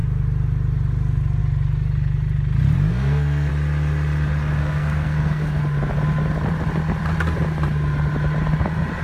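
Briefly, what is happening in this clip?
Snowmobile engine idling steadily.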